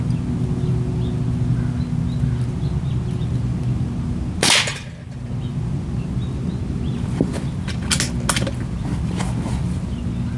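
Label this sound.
air pistol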